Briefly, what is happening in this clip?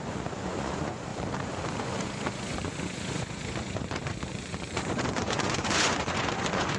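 Wind rushing over the microphone of a motorcycle at highway speed, with the motorcycle's engine and tyre noise underneath.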